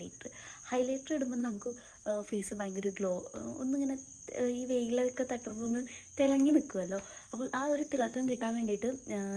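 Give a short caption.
A woman talking almost without pause, over a steady high-pitched chirring of crickets.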